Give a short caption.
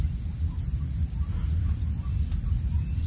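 Outdoor marsh ambience.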